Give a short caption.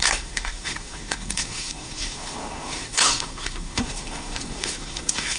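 Plastic clicks and snaps as the two halves of a TV remote control's casing are squeezed together.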